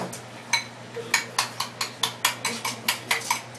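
A spoon clinking against a dish as the dog's food is dished up: a quick run of sharp, ringing clinks, about five a second, that stops shortly before the end.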